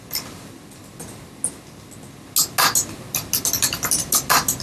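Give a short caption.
Scattered clicks.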